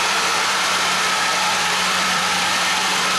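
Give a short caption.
Kubota ARN460 combine harvester running steadily while it harvests rice.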